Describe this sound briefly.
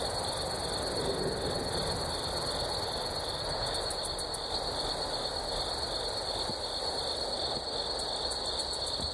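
Steady high-pitched drone of an insect chorus.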